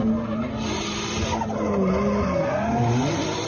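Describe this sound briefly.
Drift cars sliding on asphalt: engines revving up and down in quick repeated swells as the throttle is worked, over the hiss and squeal of spinning tyres.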